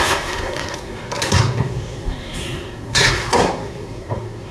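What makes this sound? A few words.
electric motor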